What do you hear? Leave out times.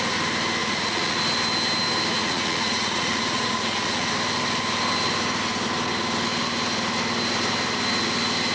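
Flood pumps running steadily to pump water out of flooded basements: a constant, loud mechanical hum with a faint high whine that does not change.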